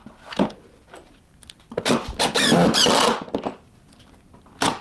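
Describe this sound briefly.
Drill driving screws into wood, in four short runs with pauses between them.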